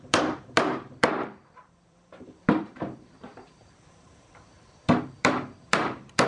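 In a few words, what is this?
hammer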